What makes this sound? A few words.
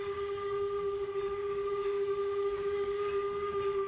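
steam train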